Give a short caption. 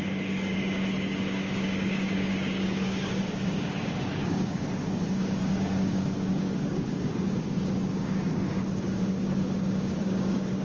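Small propeller airplane's engine at high power, heard from inside the cabin during the takeoff roll: a loud, steady drone with a strong low hum and a thin high whine held above it.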